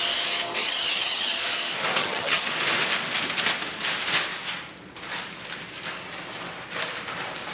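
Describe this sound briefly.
Spray gun hissing as it sprays water-based white finish onto maple cabinet panels, with a motor whine that rises as it starts.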